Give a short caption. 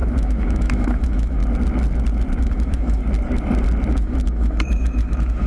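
Steady low wind rumble on a bicycle-mounted camera's microphone, mixed with the noise of tyres rolling over a gravel path.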